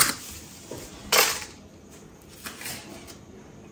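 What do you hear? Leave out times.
Plastic lid being pulled off a paper cup of frozen banana ice cream and the frozen pop eased out by hand.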